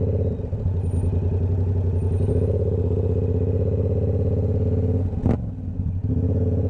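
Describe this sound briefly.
Yamaha R7's parallel-twin engine running through a Toce full exhaust system while riding, holding a steady engine speed.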